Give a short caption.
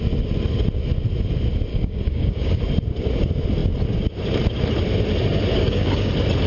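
ATV engine running at speed on a rough, cracked road, with steady road rumble and scattered knocks from the bumps.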